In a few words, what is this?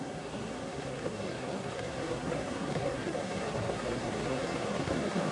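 room tone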